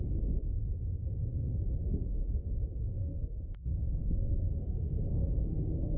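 Low, steady rumble of wind buffeting the microphone on a bass boat, with a faint steady hum underneath. A brief dip and a single click come about three and a half seconds in.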